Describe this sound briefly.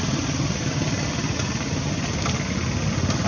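A small engine running steadily, a low rumble.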